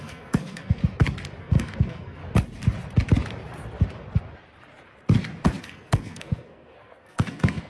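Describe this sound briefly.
Many black-powder muzzleloading muskets firing along a line, loud irregular shots that overlap in a steady crackle of gunfire, some louder than others.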